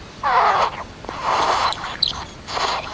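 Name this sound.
bowerbird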